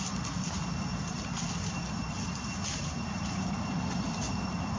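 Steady outdoor background noise: a low rumble with a thin, steady high-pitched whine over it and a few faint crackles.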